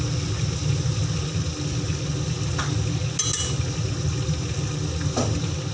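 Chicken broth poured from a carton into a hot stainless-steel pot of sea cucumber, sizzling, with a metal ladle clinking against the pot a few times, over a steady low hum.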